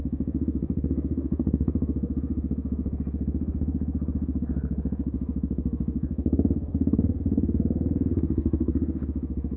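Dual-sport motorcycle engine running at low, steady speed while riding a dirt trail, with a brief rise in engine speed and a drop about two-thirds of the way through.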